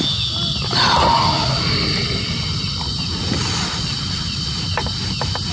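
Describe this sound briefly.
Insects chirping steadily.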